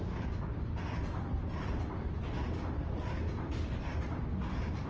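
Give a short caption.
Antique stationary gas engine running.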